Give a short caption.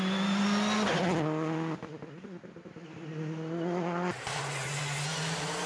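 Rally car engines at full throttle through tarmac corners.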